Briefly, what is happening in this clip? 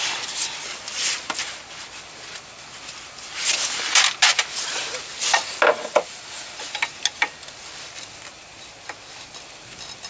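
A few short, scattered clicks and knocks of metal parts being handled at a car's rear hub and rusted drum-brake backing plate, with quiet stretches between them.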